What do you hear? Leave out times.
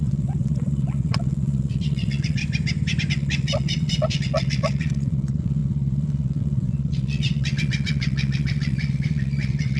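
A steady low hum under birds calling.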